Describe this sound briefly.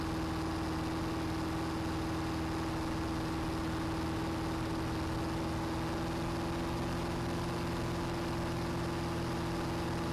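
Supercharged Ford engine in a flat-bottom boat running steadily at low speed, with a strong steady hum over the exhaust.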